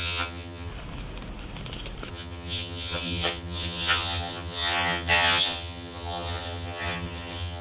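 A sheet of 80 g/m² printer paper being folded and creased flat by hand: faint rustling and rubbing, with a few sharp clicks of the paper about three and five seconds in.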